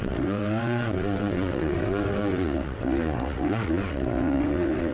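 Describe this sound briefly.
A dirt bike engine being ridden hard off-road. It revs up and drops back over and over.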